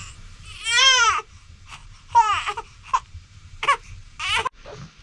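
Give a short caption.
An infant crying.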